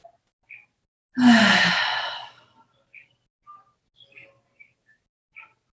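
A woman's long, breathy sigh, starting about one and a half seconds in and lasting about a second, her voice falling in pitch as she exhales. Faint small rustles and ticks follow.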